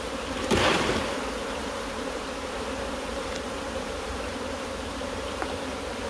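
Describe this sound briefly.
Honeybees from an opened hive buzzing in a steady hum as frames are lifted out and checked.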